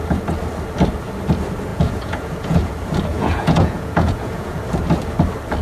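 Irregular light clicks and knocks of a hand tool tightening a cable terminal on a DC circuit breaker, the loudest about three and a half seconds in.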